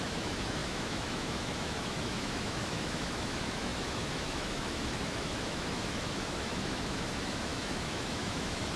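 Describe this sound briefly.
A flooded river rushing: a steady, unbroken wash of water noise with no rhythm or changes.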